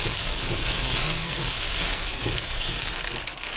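Heavy rain beating steadily on a car's roof and windshield, heard from inside the cabin, over the low rumble of the car driving on a wet road.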